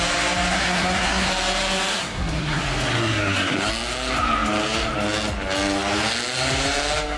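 Car engine revving hard up and down as its tyres spin and squeal in a smoky burnout. About three and a half seconds in, the revs drop sharply and then climb again.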